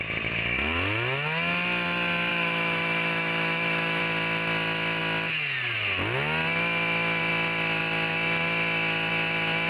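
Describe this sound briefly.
Makita MEM264 26cc two-stroke brush cutter engine revving up to full throttle and holding a steady high pitch.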